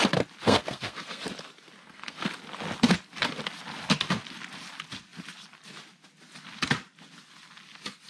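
Footsteps crunching and scraping through snow over rock, an uneven crackle of steps, loud and close at first and then fainter as the walker climbs away, with a couple of sharper snaps along the way.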